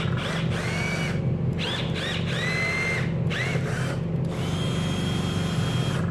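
Reassembled red cordless drill test-run with its trigger: a series of short bursts, the motor whining up in pitch and dropping away each time, then one steady run of about a second and a half near the end.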